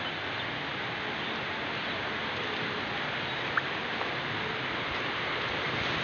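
Steady hiss of rain falling on wet concrete, with one brief sharp tick about three and a half seconds in.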